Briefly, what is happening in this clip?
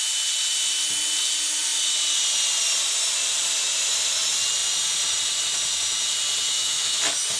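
Cordless drill running steadily as its bit bores down through the layout's foam board to make a wire hole.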